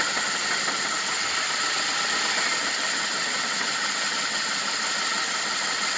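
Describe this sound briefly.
Electric diamond core drill on a stand running steadily with its 12-inch wet core bit cutting into concrete: a steady high-pitched motor whine over a continuous grinding hiss.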